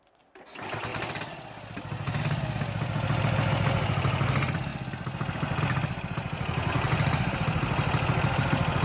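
A 1954 Ariel NH 350cc single-cylinder engine starting, catching about half a second in, then running with the revs rising and falling a few times.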